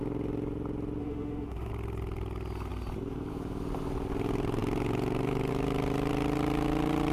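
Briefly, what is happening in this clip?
Royal Enfield Interceptor parallel twin, bored out to 865cc and running high-flow headers and mufflers, under way.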